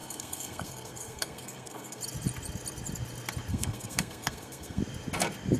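Plastic clicks, taps and a few light knocks from hands handling the vent louvers and control-panel cover of a through-wall hotel heating and air-conditioning unit, over a steady low hum.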